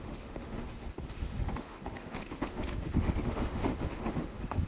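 Mountain bike descending a steep trail: wind buffeting the microphone, with rapid rattles and knocks from the bike and its tyres over the ground.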